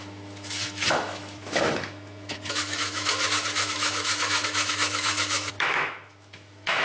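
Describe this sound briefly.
Knife chopping vegetables on a plastic chopping mat.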